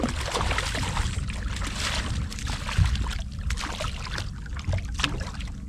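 A hooked fish splashing at the water's surface right beside a kayak as it is brought in and grabbed by hand, with a steady low rumble underneath.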